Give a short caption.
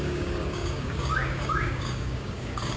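Busy street ambience: a steady low rumble of traffic and motorbike engines.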